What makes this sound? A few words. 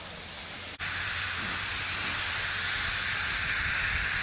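steam locomotive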